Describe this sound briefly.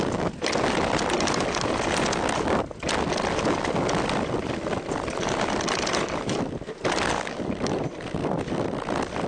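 Steady noisy rush of a mountain bike descending a dirt trail: wind on the microphone mixed with knobby tyres rolling over dirt and gravel and the bike rattling.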